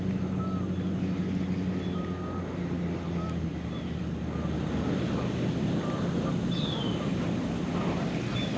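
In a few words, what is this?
boat motor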